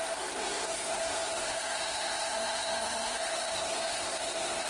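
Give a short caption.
Two-stroke chainsaw mounted in a chainsaw mill, running at high revs under load as it rips lengthwise through a big log to cut a slab.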